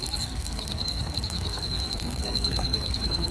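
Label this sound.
campfire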